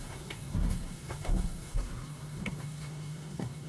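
Handling noise: about five soft, irregular knocks and clicks as a plastic CD jewel case is moved about and brought up close, over a faint steady low hum.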